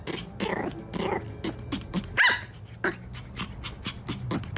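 Pomeranian barking: three sharp, high-pitched barks about two and a half seconds apart, with fainter short sounds between them.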